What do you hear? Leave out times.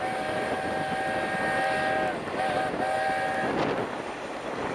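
Steam-hauled passenger train running, its wheels clattering over the rail joints.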